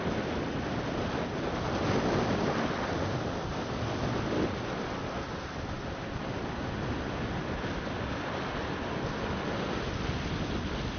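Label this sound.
noise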